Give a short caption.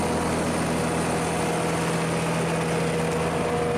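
Fendt Favorit 612 LSA tractor's diesel engine running steadily under load as it pulls a plough through stubble.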